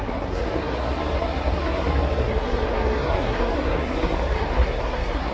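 Passenger train crossing a railway viaduct, a steady rumble and rush of the train running over the bridge.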